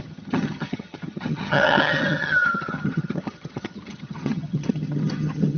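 Horse's hooves knocking and thudding on arena sand as it walks. About one and a half seconds in comes a brief high-pitched squeal that bends down at its end.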